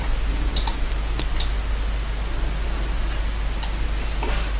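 Computer mouse buttons clicking: a handful of short, sharp clicks, spaced irregularly, over a faint steady low hum.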